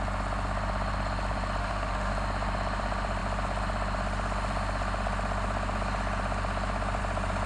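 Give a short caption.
Case MX110 tractor's six-cylinder diesel engine running steadily under a light load, gradually getting a little louder, while it spreads slurry through an umbilical hose.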